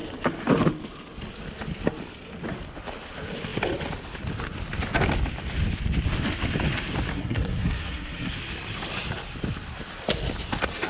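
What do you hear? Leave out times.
Specialized Enduro full-suspension mountain bike descending a wet, muddy trail: tyres rolling through mud, with frequent rattles and knocks from the bike, and wind rushing on the microphone.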